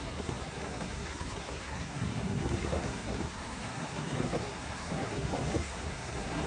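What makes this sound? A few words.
combine harvester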